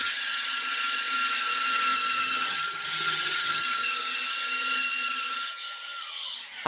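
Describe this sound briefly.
Compact trim router running at high speed while routing the edges of a pine board, a steady high whine.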